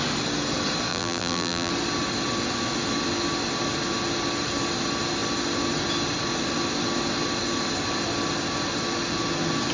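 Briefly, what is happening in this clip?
Steady hum and hiss of running surface-mount PCB assembly machinery.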